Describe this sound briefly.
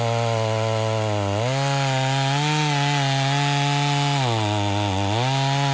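Ported Homelite Super XL Auto two-stroke chainsaw running at high revs under load as its chain cuts through a large log.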